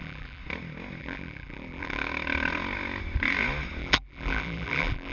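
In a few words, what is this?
motorcycle engine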